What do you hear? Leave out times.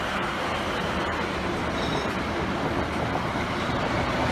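Class 47 diesel locomotive 47815.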